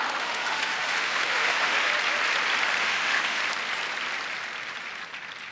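Large audience applauding, swelling at the start and gradually fading over the last couple of seconds.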